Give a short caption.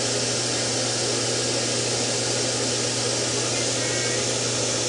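Steady mechanical hum: a constant low drone with an even hiss over it.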